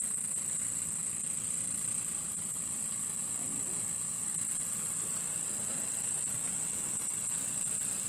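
Several small homemade vertical copper-boiler steam engines running together: a steady high-pitched hiss of steam, with faint scattered clicks from the running engines.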